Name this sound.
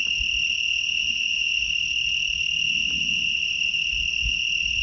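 cricket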